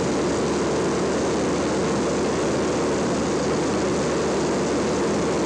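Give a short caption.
Steady drone of a light propeller aircraft in cruise, engine and airflow heard from inside the cabin.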